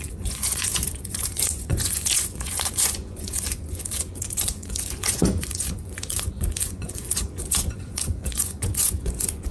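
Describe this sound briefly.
Hands kneading soft, sticky bread dough in a glass bowl: a quick run of small wet squishes and slaps, with a couple of sharper knocks.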